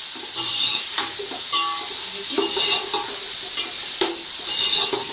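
Sliced chicken frying in hot oil with a steady sizzle, while a metal spatula is stirred through it, scraping and clinking against the metal pot several times, the sharpest clink about four seconds in.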